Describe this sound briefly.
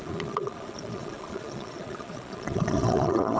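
Scuba diver breathing through a regulator underwater.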